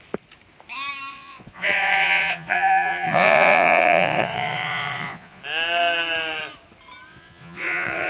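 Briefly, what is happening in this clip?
Sheep bleating.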